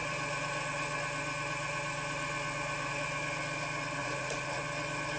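Belt-driven mini lathe running steadily at constant speed, a motor hum with several fixed tones as it spins a cork rod grip on a steel mandrel. A short click near the end.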